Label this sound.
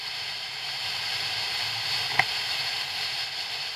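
wind noise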